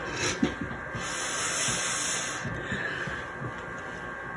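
Breath blown through a plastic straw onto wet acrylic paint, a soft airy hiss as the paint is pushed across the clay. A sharp tap comes just before, with a couple of small knocks.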